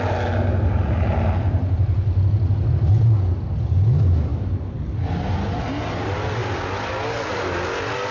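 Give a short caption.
Drag racing car engines.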